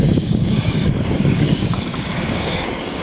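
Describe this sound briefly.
Radio-controlled monster trucks racing on a dirt track, their electric drive motors and gears whining up and down in pitch as they speed up and slow for the turns.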